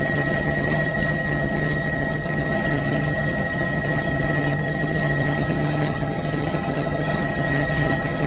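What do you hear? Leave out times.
Helicopter in steady flight, heard from inside the cabin: an even engine and rotor drone with a constant high whine over it.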